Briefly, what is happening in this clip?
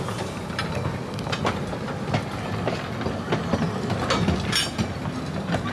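Small narrow-gauge Baguley 0-4-0T steam locomotive hissing loudly with escaping steam.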